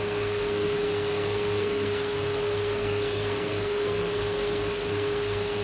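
A single steady pure tone held at one pitch, with a faint low pulsing beneath it; the tone cuts off near the end.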